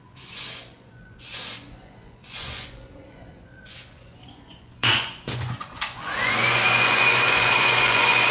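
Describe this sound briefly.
Several short hisses from an aerosol spray can.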